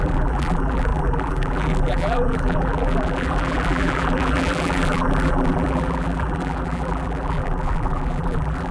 Calle Bertrand Russell, Madrid, España - North access
Voices and steps of people who come talking. There is heavy traffic on the road, as well as at the entry to university. Mainly are cars coming in, but on the road there are also trucks and vans; also intercity bus.one bus leaves the university and takes the road. Sound of steeps getting closer. Two girls are chatting. The cars continue coming in to the University regularly. There is fluid traffic on the road.
Recorded with a Zoom H4n